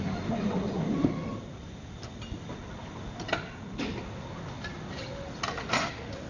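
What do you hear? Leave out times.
Tire changer at work on a light-truck steel wheel: a loud rumbling, clattering stretch.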